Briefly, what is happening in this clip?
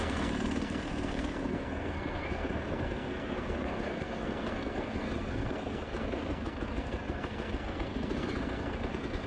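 KTM enduro dirt bike engine running as the bike is ridden along a trail, with changing revs and the bike rattling. In the later part, more frequent sharp knocks come through as the bike crosses loose rocks.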